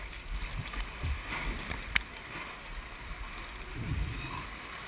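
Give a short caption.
Whitewater rapids rushing around an inflatable raft, with water splashing against the boat and a few sharp knocks.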